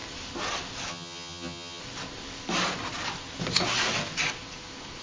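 Filler spreader being dragged through wet body filler across a steel van door panel: a few short scraping strokes, the loudest about three and a half seconds in.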